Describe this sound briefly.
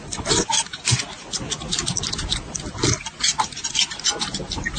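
Close-miked eating sounds: slurping chili-oil broth and chewing dumplings, a dense, irregular run of wet mouth clicks.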